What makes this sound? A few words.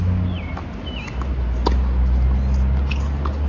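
tennis ball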